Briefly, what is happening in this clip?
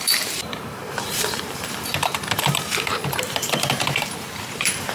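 Irregular rustling, tapping and clicking as sneakers are pulled on and fastened on a floor, with a dog close by.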